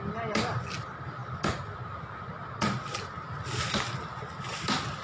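Bolo knife chopping into a tree trunk, five sharp strokes about a second apart, hacking open the tree to reach a wild bees' nest for honey.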